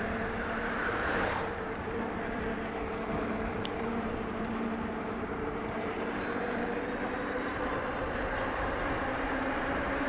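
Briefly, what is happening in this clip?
Nakto F6 electric fat bike riding at speed on pavement: a steady hum from its motor and fat tyres, which rises a little in pitch as the bike speeds up, over a low rumble of wind on the microphone, with a couple of brief whooshes.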